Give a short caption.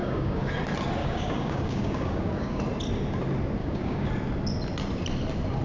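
Badminton rallies: many sharp clicks of rackets hitting the shuttlecock, with thuds of players' feet on the wooden court floor, over a steady background of voices in a large hall.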